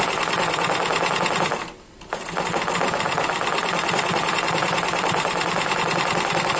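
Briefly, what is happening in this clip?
Janome 813 sewing machine stitching fast and steadily as the hooped fabric is moved by hand for machine embroidery.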